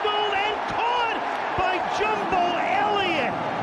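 Stadium crowd cheering loudly after a touchdown, with excited shouting voices over the roar.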